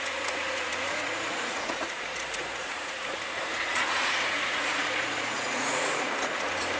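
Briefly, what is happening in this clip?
Vehicle engine pulling away and accelerating, its pitch climbing in three steps as it works up through the gears, over steady road and tyre noise heard from inside the cab.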